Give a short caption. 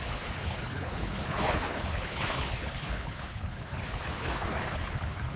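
Wind rumbling on the microphone over small waves lapping at the shoreline.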